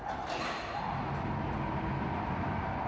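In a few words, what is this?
overhead crane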